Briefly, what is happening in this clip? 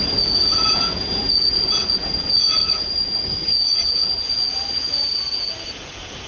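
Steel wheels of slow-moving heritage passenger carriages squealing against the rails.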